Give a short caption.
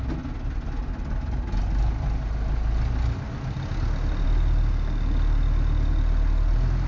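Massey Ferguson MF50E backhoe's Perkins diesel engine running loud and steady, its pitch rising and falling with load as the machine works along a gravel driveway.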